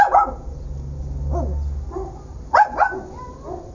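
A dog barking: two quick double barks, the first right at the start and the second about three seconds in.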